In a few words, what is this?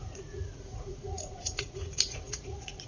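plastic packet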